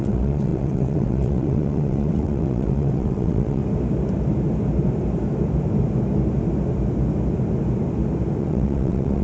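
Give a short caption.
Airliner cabin noise during the climb: engines and rushing air heard from inside the cabin as a steady, low-pitched noise that doesn't change.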